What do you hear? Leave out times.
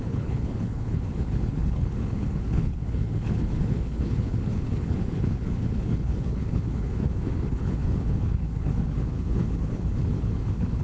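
Steady wind and road rumble on the microphone of a touring motorcycle at road speed, with the bike's engine running under it.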